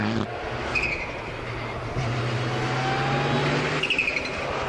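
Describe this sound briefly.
Mitsubishi Lancer Evo IX rally car's turbocharged four-cylinder engine being driven hard in a few separate passes. Its note climbs and drops with the gear changes.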